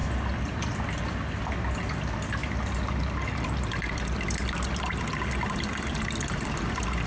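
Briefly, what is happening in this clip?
Water from a filter outflow pouring into a shallow turtle tub: a steady trickle and splash with many small drips.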